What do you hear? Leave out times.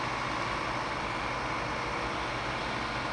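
A fire engine's diesel engine runs steadily.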